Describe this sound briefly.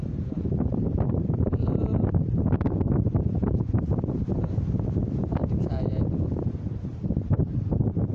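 Wind buffeting the microphone, with ocean waves breaking on the shore underneath.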